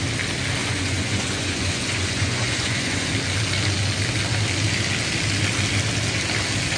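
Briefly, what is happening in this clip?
Steady low drone of a ship's running machinery under a constant hiss.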